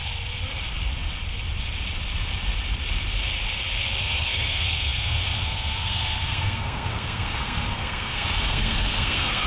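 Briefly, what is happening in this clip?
Airflow of paraglider flight rushing over the camera microphone: a steady low wind rumble.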